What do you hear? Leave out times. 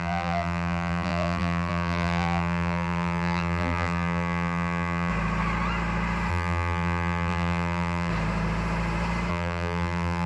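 JCB 3DX backhoe loader's diesel engine running steadily under load while the backhoe arm digs and swings, with scattered short knocks and clanks from the bucket and soil.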